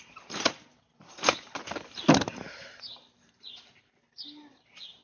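Three thumps about a second apart, the last the loudest, as a person lands on a backyard trampoline mat. A bird chirps several short times in the background.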